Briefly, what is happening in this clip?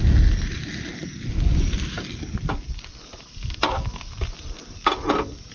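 Crumbed bream fillets frying in oil on a butane gas stove's griddle plate, a steady sizzle.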